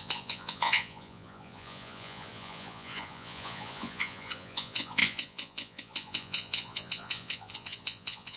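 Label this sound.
stirring utensil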